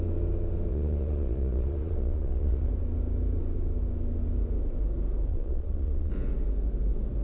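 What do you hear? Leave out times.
A vehicle driving along at a steady speed: a heavy rumble of wind and road noise with a steady engine drone.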